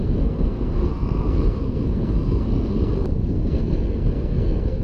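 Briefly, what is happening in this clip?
Steady rumble of wind and road noise heard from a car driving in traffic.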